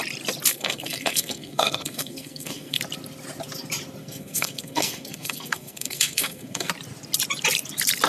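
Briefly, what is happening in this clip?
Water splashing and dripping in a plastic basin as a puppy is washed by hand, in scattered small irregular splashes.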